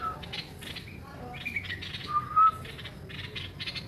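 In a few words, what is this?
parakeet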